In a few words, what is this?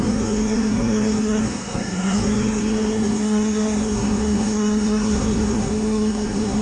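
snowmobile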